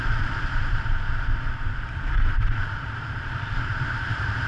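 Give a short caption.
Steady wind rush buffeting the microphone and tyre noise on asphalt from a road bicycle descending at speed.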